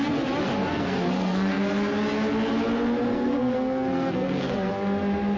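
Race car engines at full throttle accelerating down the drag strip: a loud, sustained engine note whose pitch climbs slowly.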